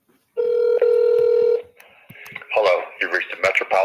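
Telephone line tone: a steady buzzing tone held for just over a second with a click partway through, then a voice starts speaking.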